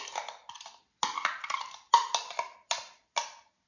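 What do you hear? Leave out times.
Kitchen utensils and dishes at work during food preparation.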